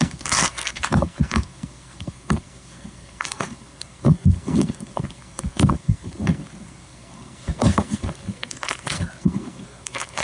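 Slime being pressed, poked and stretched by hand, giving irregular sticky clicks and pops with short quiet gaps between them.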